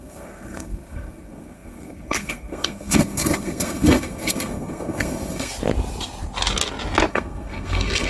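Sticks of chalk being batted about by a cat, tapping and clicking on a wooden floor: scattered light taps, about one a second, after a quiet first two seconds.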